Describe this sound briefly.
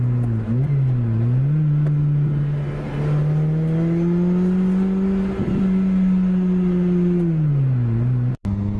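2007 Lotus Exige S's supercharged 1.8-litre Toyota four-cylinder engine accelerating hard, heard from the open cockpit.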